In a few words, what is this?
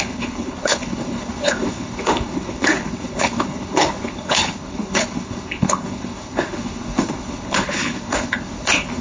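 dog chewing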